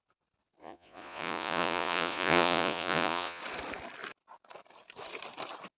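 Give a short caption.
Nylon tent fabric rustling as a collapsed dome tent is lifted, shaken out and spread flat on the ground.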